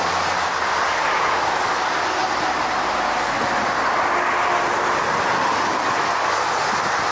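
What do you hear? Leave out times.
Airbus A380 on final approach: the steady rushing roar of its four jet engines, mixed with gusty wind blowing on the microphone.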